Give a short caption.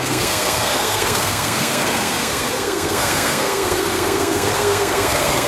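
A 426 Hemi V8 in a 1971 Plymouth Hemi 'Cuda catches suddenly and runs loud, its pitch rising and falling. A small noise is heard with the clutch pedal held down, which the owner takes to be probably the clutch throwout bearing.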